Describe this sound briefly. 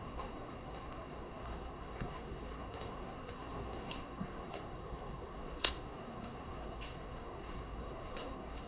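Close-miked eating sounds from someone eating rice, curry and naan by hand: chewing and many small wet mouth clicks.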